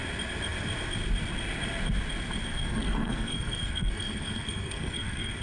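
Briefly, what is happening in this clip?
City street traffic with pedestrians' voices in the background, heard from a bicycle-mounted camera.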